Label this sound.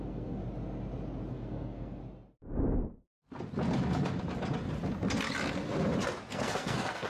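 falling load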